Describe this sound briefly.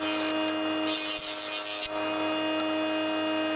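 A woodworking machine's motor hums steadily.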